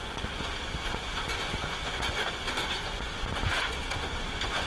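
Steady aircraft drone and wind noise inside a skydiving jump plane's cabin, with scattered knocks and rustling of harnesses and gear as jumpers shuffle along the bench.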